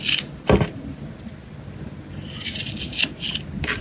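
Scissors snipping through cotton macrame cord fringe, with rasping cuts at the start. A sharp click of the blades closing comes about two-thirds of a second in, and a second run of snips follows around three seconds in.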